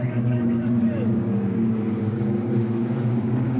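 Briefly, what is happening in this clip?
A pack of wingless sprint car engines racing on a dirt oval, several engines sounding at once. Their pitch rises and falls as the cars get on and off the throttle through the turns and down the straight.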